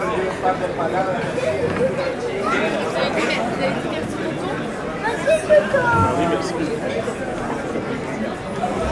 Tours, France - Place Plumereau atmosphere
Very noisy ambiance of the place Plumereau, where bars are completely full everywhere. Happy people, happy students, local concert and noisy festive ambience on a saturday evening.